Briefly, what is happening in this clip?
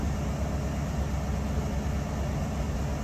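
1995 Ford F-450 Super Duty's 7.5-litre gasoline big-block V8 (the Ford 460) idling steadily as it warms up after a cold start.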